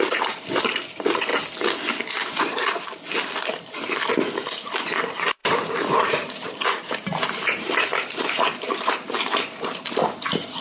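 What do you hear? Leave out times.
Close-miked chewing and crunching of kimchi with boiled pork: a rapid, irregular run of crisp, wet mouth clicks.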